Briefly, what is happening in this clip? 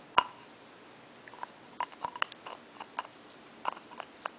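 Cavalier King Charles Spaniel puppy chewing on a pink toy.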